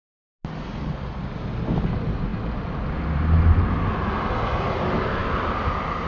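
Steady street traffic with a low engine hum that grows louder about three and a half seconds in; the sound cuts out completely for about a second near the start.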